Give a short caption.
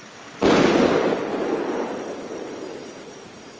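Funke star rockets with 15 g charges being fired.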